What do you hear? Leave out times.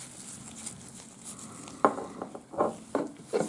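Small handling noises from nail tools: a few light clicks and taps as gloved hands set the nail tip holder down and take up a gel bottle and brush.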